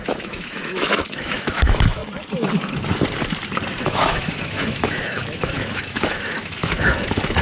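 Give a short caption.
Mountain bike riding down a rough trail, with wind on the camera and the bike rattling over the ground.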